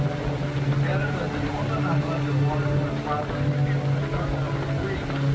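A boat engine running with a steady low drone, with faint voices in the background.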